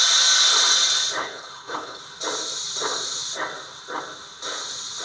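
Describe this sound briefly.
Zimo DCC sound decoder in an O gauge GWR 0-4-2 tank locomotive model playing steam sound through its speaker, its volume turned up to 100.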